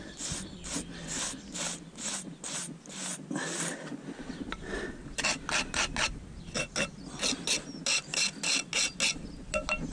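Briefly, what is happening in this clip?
A hardwood pointing stick and a steel pointing trowel scraping over fresh lime mortar joints and brick faces, in quick series of short rasping strokes.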